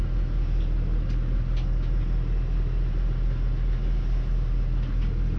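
Tractor engine running at a steady, even pitch as the tractor drives off, with a few faint ticks over the constant hum.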